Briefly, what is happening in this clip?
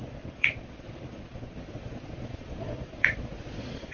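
Three short, sharp clicks.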